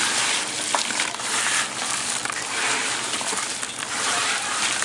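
Crisp fried plantain chips rustling and crackling as gloved hands toss and mix them on a banana leaf, a continuous dry crunch that swells and fades unevenly with the hand movements.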